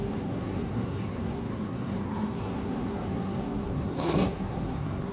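A steady mechanical hum, like a small electric motor running, with a short burst of hiss about four seconds in.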